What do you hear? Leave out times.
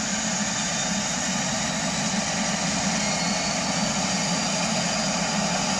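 The twin turboprop engines of a de Havilland Canada DHC-6 Twin Otter run loud and steady with the plane on the ground before take-off, with a faint high turbine whine over the propeller noise.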